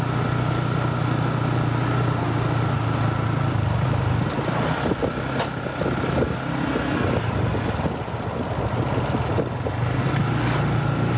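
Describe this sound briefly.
Motorcycle engine running at a steady riding pace, heard from the rider's seat, with road and wind noise; the engine note eases off briefly a few times.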